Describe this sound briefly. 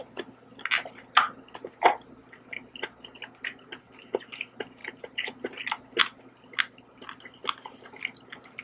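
Close-miked chewing of a mouthful of black-bean-sauce (jjajang) noodles: an irregular stream of short wet mouth clicks and smacks.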